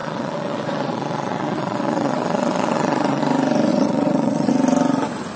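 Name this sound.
engine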